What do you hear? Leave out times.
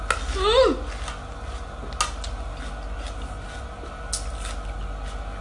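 Close-up chewing of crisp bilimbi (belimbing wuluh) fruit with coarse salt: irregular sharp crunches throughout, over a low steady hum.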